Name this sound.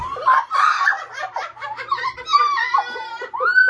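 laughter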